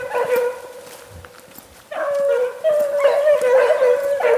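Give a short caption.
Rabbit-hunting hounds baying in a long run of repeated calls.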